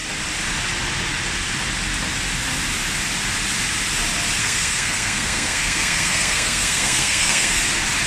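Heavy rain falling steadily, a dense hiss with a low rumble beneath it.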